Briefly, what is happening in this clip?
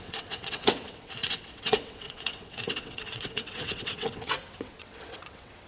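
A screwdriver turning screws out of a laser printer's sheet-metal rear panel: stretches of scraping, clicking and squeaking as each screw is backed out, with quiet gaps between screws.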